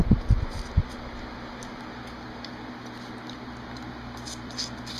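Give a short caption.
White-tailed deer fawn sucking at a feeding bottle.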